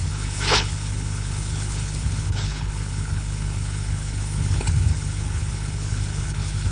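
Steady low hum with faint hiss from an old television soundtrack, with a few faint clicks.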